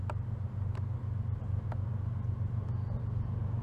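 Diesel freight locomotives rumbling as they approach and pass, a steady low drone, with a few faint ticks.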